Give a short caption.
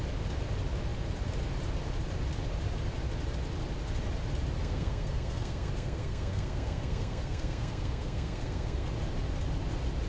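Steady deep drone inside the cab of an M62 diesel locomotive running light at speed: its two-stroke V12 diesel engine running, mixed with wheel and rail noise.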